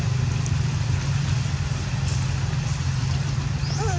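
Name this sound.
engine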